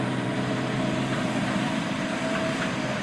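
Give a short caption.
Case IH Steiger 620 Quadtrac's diesel engine working hard as it pulls a ripper through hard, dry ground, a steady drone with track and tillage noise.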